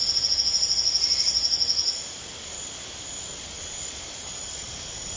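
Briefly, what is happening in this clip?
Rainforest ambience of insects chirring steadily.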